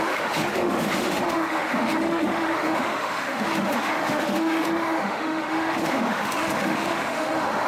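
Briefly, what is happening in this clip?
Hand-held immersion blender running in a large steel pot of cooked tomatoes, pureeing them into sauce.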